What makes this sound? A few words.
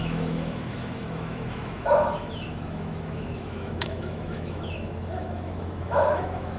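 dog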